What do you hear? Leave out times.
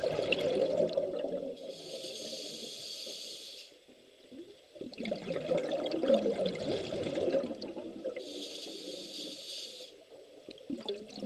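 Open-circuit scuba regulator breathing cycle.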